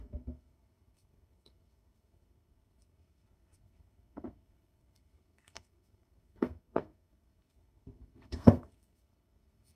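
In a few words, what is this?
scissors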